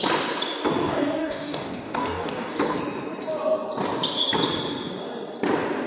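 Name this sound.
handball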